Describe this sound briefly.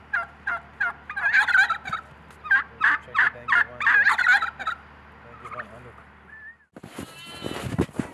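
Domestic fowl calling in a long run of short, rapid calls, grouped in several bursts.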